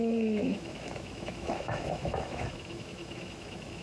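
A woman's voice holding a short hummed "mmm" that falls slightly in pitch, followed a second or so later by a few light knocks of plastic baby-swing parts being handled.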